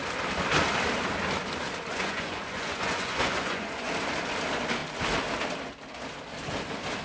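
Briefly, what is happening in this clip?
Thin clear plastic wrap crinkling and rustling as it is pulled and bunched off a foam mattress topper. It is a continuous crackle with a few brief lulls.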